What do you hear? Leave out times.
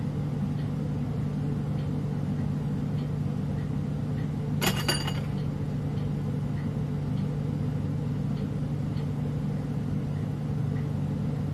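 Lampworking torch flame burning steadily: an unbroken low rumble with a constant hum.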